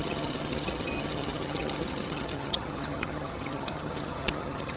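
ASP 91AR model glow engine idling slowly on a radio-control plane on the ground, a steady low running note with sharp ticks through it; the note shifts slightly about three and a half seconds in.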